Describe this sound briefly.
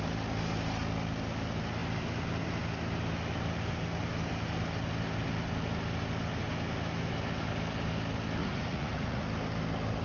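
Mahindra 265 DI Power Plus tractor's three-cylinder diesel engine running steadily under load as it drives a grain thresher. The engine is mixed with the thresher's dense, even noise.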